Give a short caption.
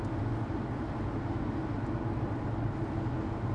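Steady low drone of road and engine noise heard from inside a vehicle cruising at highway speed, unchanging throughout.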